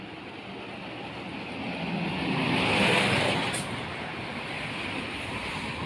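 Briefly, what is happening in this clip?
Cars passing on the road alongside, tyre and engine noise swelling and fading.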